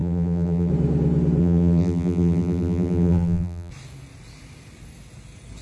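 Lexus LC500's 5.0-litre V8 running through an ARMYTRIX decat valvetronic exhaust, held at steady raised revs. About three and a half seconds in, the revs drop and it goes much quieter.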